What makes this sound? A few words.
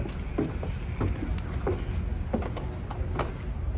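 footsteps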